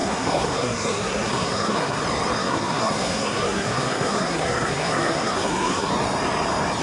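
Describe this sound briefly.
Handheld Bernzomatic gas torch burning with a steady hiss as its flame is played over faded plastic.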